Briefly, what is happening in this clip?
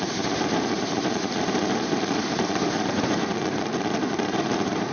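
Many fireworks going off at once: a loud, dense, continuous crackling hiss.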